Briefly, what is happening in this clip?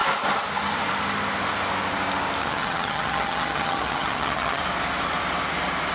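A 2013 Harley-Davidson Road Glide Custom's air-cooled V-twin being started: a few faint clicks and a brief whine.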